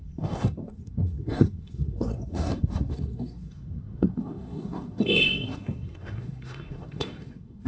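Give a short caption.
Wooden arrows being pulled out of a corrugated cardboard target, giving scattered scraping and rustling clicks.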